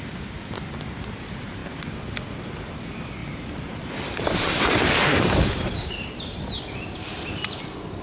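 Wood campfire crackling faintly with scattered sharp pops, then a loud rushing rustle about four and a half seconds in that lasts about a second.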